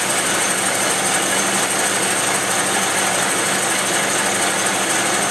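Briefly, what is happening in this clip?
A metal lathe running steadily under power, its cutting tool taking a roughing cut across the face of a spinning metal workpiece.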